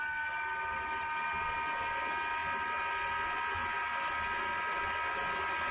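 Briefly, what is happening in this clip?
A small electric motor whining steadily: several high, even tones that hold without change.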